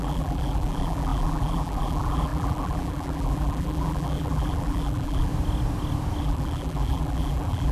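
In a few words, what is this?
insect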